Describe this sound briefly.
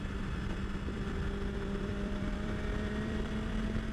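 BMW S1000XR inline-four engine at freeway cruising speed, heard over heavy wind and road noise.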